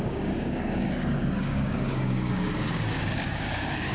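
Lockheed Constellation's four radial piston engines and propellers droning in a low flyby. The engine tone is steady and sags slightly in pitch as the airliner passes.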